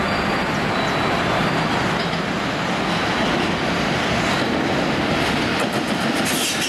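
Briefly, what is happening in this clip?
A JR Freight EF210 electric locomotive and its container wagons passing close by. A steady running noise comes first.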